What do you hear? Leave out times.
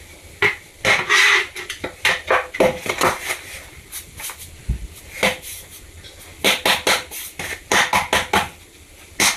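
Trowel scraping thinset mortar across the back of a floor tile, with irregular clicks and knocks as the tile is handled and set down in clusters.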